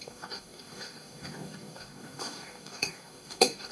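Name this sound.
cutlery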